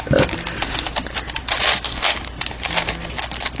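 Plastic V-Cube 7x7x7 puzzle being twisted by hand: an irregular run of clicks and clacks as its layers turn.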